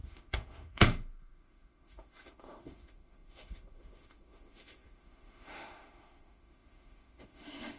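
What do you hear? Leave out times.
An interior door shutting.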